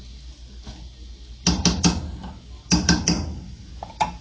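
Wooden spoon knocking against an aluminium cooking pot, two quick sets of about three taps each, then a single knock near the end as the spoon is set into an enamel mug.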